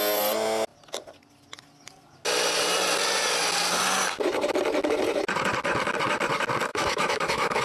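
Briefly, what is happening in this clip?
A thin saw blade cutting a PVC plastic sheet in quick rasping strokes.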